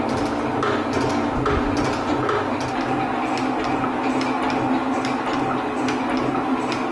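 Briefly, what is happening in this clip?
Elliott 10M metal shaper running.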